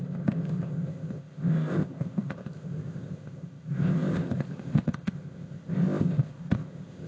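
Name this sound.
car engine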